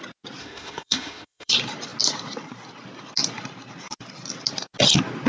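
Scattered soft clicks and taps of hands handling and opening a slim trading-card box, the loudest knock about four and a half seconds in.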